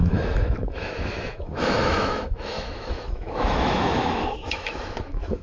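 A person breathing hard: a string of heavy breaths a second or two apart, with a sharp click about four and a half seconds in.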